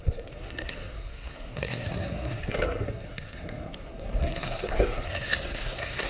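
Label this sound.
water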